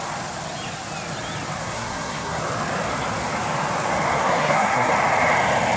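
Eclipse very light business jet's twin Pratt & Whitney Canada PW610F turbofans heard on approach, a steady rushing jet noise that grows louder from about halfway through as the aircraft comes nearer.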